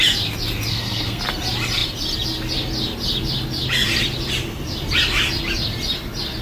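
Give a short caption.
Birds chirping in many short, rapid calls throughout.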